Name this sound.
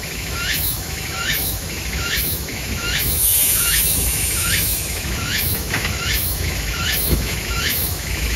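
bird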